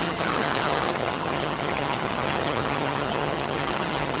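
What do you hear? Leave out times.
Steady rushing of a small mountain stream tumbling over rocks.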